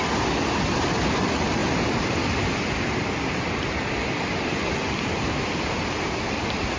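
Mediterranean surf breaking and washing up a sandy beach: a steady, unbroken rush of waves.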